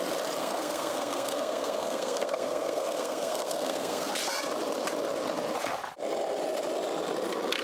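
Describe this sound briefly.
Skateboard wheels rolling over rough parking-lot asphalt in a steady rumble, broken by occasional sharp clacks of the boards.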